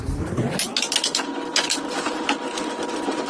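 Quick, irregular metallic clicks of a wrench working the EGT probe loose from the snowmobile's exhaust muffler, starting about half a second in, over a faint steady hum.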